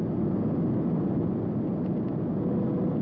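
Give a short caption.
Steady roar inside the cabin of a Boeing 737-500 in flight, from its CFM56 turbofan engines and the air rushing past the fuselage.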